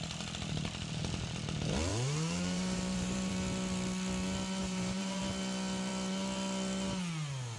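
Mitsubishi TL26 brush cutter's small two-stroke engine, idling, then opened to full throttle about one and a half seconds in. It holds a high, steady rev for about five seconds, then winds back down toward idle near the end.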